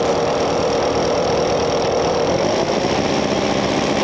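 Parkside Performance 20 V cordless rotary hammer drilling into a rendered wall, its hammer action rattling steadily. The motor pitch rises slightly about halfway through.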